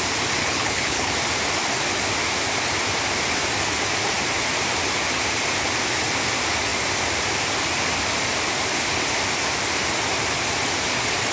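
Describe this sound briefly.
Swollen mountain stream rushing over rock cascades, a steady loud roar of white water, running high after heavy rains.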